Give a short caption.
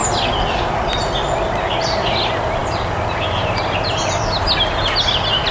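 Outdoor ambience of several birds chirping and singing over a steady background noise.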